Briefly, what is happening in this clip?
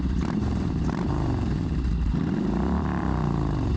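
Yamaha Bolt's air-cooled V-twin running through an aftermarket exhaust: a steady loping idle.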